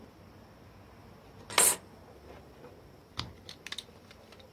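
Wire cutters snipping once through the hair dryer's mains cord, about two seconds in, followed by a few light clicks of metal tools and wire ends being handled.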